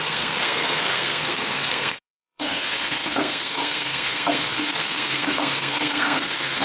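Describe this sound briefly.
Sliced ivy gourd (kovakka) frying in an aluminium kadai: a steady sizzle with a metal spoon stirring and scraping against the pan in quick clinks.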